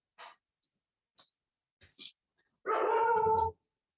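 A pet dog barks once, a single drawn-out bark lasting nearly a second about three seconds in, after a few faint short clicks.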